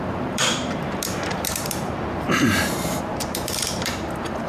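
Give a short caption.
Ratchet-type torque wrench turning Allen-head bolts, clicking in short, irregular bursts as the motorcycle rearset's mounting bolts are tightened to torque. A steady low hum sits under it.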